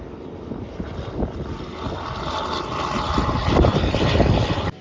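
A loaded tipper truck's diesel engine and tyres passing by, growing louder to a peak with a sharp thud about three and a half seconds in. After an abrupt cut, a second truck and trailer is heard more quietly, with a steady low engine hum.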